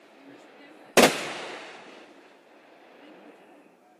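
An aerial firework bursts with one loud bang a little over a second in, and the boom trails off over about a second.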